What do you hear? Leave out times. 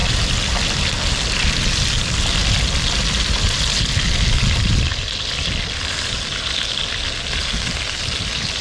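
Fish sizzling steadily as it fries in hot oil in a pan, with an occasional scrape of a spatula or tongs.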